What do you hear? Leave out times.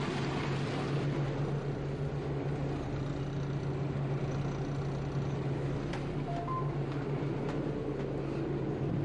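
The twin engines of a 1999 Carver 504 motor yacht run steadily at low speed, a constant low hum under an even wash of noise.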